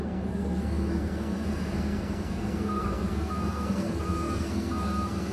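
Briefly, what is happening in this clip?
Steady machinery drone of a Mantsinen 95 port material handler slewing its clamshell grab.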